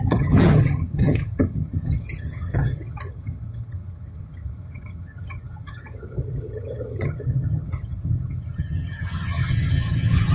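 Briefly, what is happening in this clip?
Driving noise inside a car's cabin.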